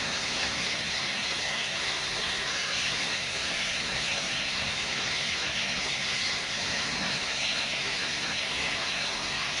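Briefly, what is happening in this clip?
Sawmill band saw running, its blade ripping lengthwise through a timber board: a steady hiss of cutting over the machine's even hum.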